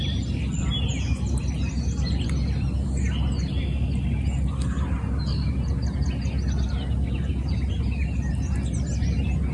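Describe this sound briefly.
Outdoor ambience of scattered bird chirps and calls over a low steady rumble.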